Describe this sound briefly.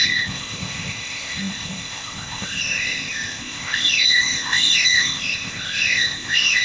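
A flock of Carnaby's black-cockatoos calling: clusters of short, harsh squawks overlapping one another.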